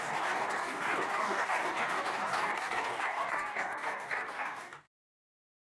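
Audience applauding, a dense patter of many hands clapping that cuts off abruptly a little after four and a half seconds in.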